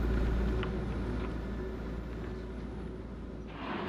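Hydraulic excavator's diesel engine running steadily with a low rumble while it works to pull the old corrugated metal culvert out of the creek. There are a couple of faint clicks about a second in.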